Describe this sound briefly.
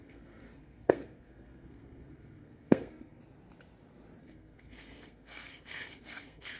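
A few sharp knocks while a wooden hand-drill spindle is set into the notch of the hearth board.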